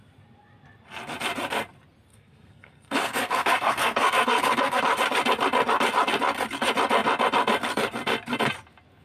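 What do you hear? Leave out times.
A knife blade sawing back and forth across a thin fiberglass rod resting on a wooden block, cutting it.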